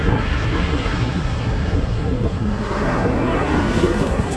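Ocean surf washing onto a beach, with wind buffeting the microphone; a wave swells up about three seconds in.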